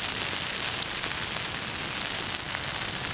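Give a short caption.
Food sizzling and crackling over a campfire: a steady hiss with scattered pops and a couple of sharper cracks.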